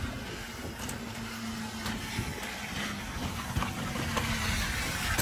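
A car coming slowly along a narrow wet lane: engine running with a steady low hum, tyres hissing on the wet road, growing a little louder as it nears.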